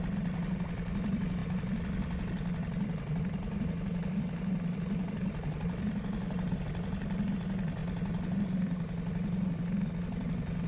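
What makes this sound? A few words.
outboard motor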